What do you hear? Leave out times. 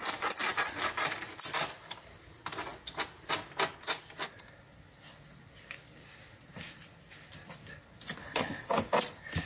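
Metal clinking and rattling of seat-belt anchor hardware (bolt, washers and the belt's steel end bracket) being handled, and a ratchet wrench being worked on the anchor bolt.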